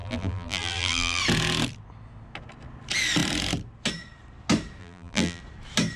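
Cordless drill-driver screwing into formwork timber in two short bursts, its motor whine shifting in pitch, then four hammer blows about two-thirds of a second apart.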